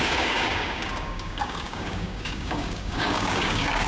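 Handling noise from a cured carbon-fibre test strip being picked up and flexed by hand: a sudden rustling burst that fades over about a second, then another rustle about three seconds in.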